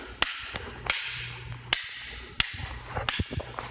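Fighting sticks clacking against each other as strikes are fed and blocked at full speed: about ten sharp, irregularly spaced cracks, bunched closer together in the second half, with the swish of the sticks through the air between them.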